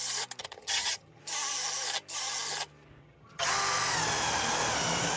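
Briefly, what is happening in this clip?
Bosch GSB 185-LI 18 V cordless drill/driver drilling holes.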